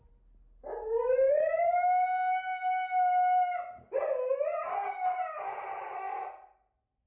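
Husky howling. It gives a long call that rises and then holds steady for about three seconds, then a rougher, wavering howl, and a third begins near the end. The howling is the dog's protest at its owner getting ready to leave.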